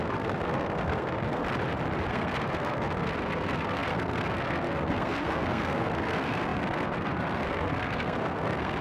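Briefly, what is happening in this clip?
Steady wind noise rushing and buffeting over the microphone as it moves along a road.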